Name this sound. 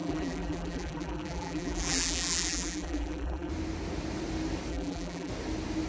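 train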